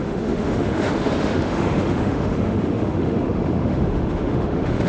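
Swollen, fast river current rushing steadily, running high after weeks of rain, with wind on the microphone.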